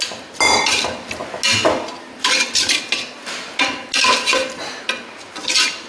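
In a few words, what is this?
ladle stirring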